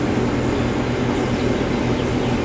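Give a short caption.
Steady outdoor drone: a high, thin, unbroken insect chorus over a low steady hum.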